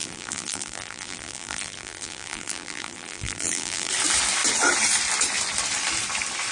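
Mustard seeds, green chillies and curry leaves frying in hot oil in a kadhai: the tempering sizzling and crackling, with a metal spatula stirring and clicking against the pan. The sizzle grows louder about halfway through.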